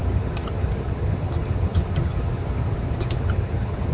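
A handful of separate, sharp clicks from a computer mouse as spreadsheet cells are selected and copied, over a faint steady low hum.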